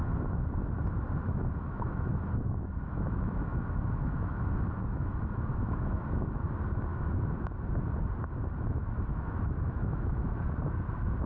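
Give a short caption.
Steady, loud wind and road noise from a vehicle being ridden through heavy rain, dominated by a low rumble, with a few faint sharp ticks scattered through it.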